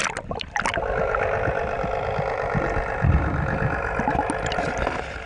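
A largemouth bass splashing as it is released into the water, followed by steady gurgling and lapping of water close to the microphone, which cuts off suddenly near the end.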